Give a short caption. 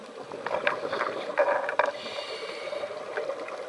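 Scuba regulator breathing heard underwater.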